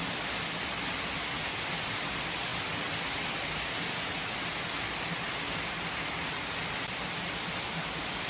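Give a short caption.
Rain falling steadily: an even hiss with a scattering of slightly louder single drops.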